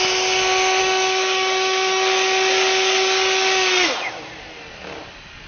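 Portable electric router running at full speed as it cuts a 2 mm-deep decorative line along a wooden board: a steady high whine over a hissing cut. About three and a half seconds in it is switched off, and its pitch falls as the motor spins down.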